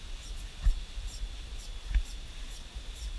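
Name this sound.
handling noise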